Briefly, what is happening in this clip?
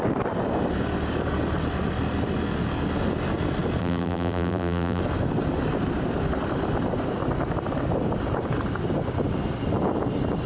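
Wind rushing over the microphone of a camera on a moving motorbike, over the low steady hum of the bike's engine running at riding speed.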